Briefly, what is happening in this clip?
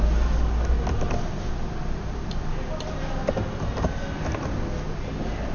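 Computer keyboard being typed on in short, irregular runs of key clicks over a low steady hum.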